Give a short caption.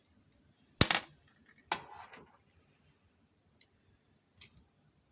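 Scattered clicks and knocks of hard plastic and metal parts being handled on a copier's scanner unit.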